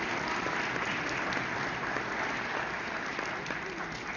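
Audience applauding, tapering off toward the end.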